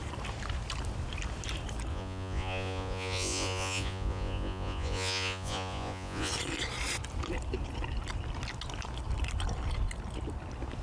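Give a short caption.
Close-up eating sounds: chewing, with small clicks of chopsticks against bowls.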